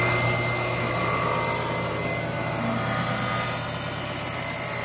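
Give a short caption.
Table saw running, its blade cutting a notch along the length of a wooden frame strip as it is fed through.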